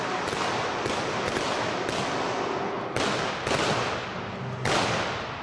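A volley of gunshots, about nine sharp reports fired at an irregular pace, each ringing out in a long echo.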